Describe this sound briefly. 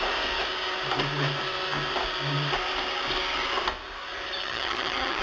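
iRobot Roomba 675 robot vacuum running: a steady whirring of its suction motor and brushes with a faint constant hum, broken now and then by short knocks and brief dips.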